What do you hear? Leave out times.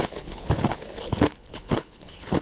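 Crushed ice being bitten and chewed.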